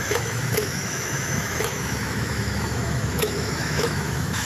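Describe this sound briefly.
Heavy-equipment starter motor spinning freely on a bench test, fed voltage directly.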